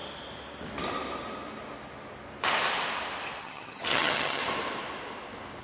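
Badminton rackets striking the shuttlecock in a rally: three sharp cracks about a second and a half apart, each ringing on in the hall's echo. An overhead smash falls about three and a half seconds in.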